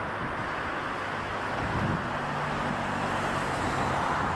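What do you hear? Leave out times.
Steady city road-traffic noise, with wind buffeting the microphone.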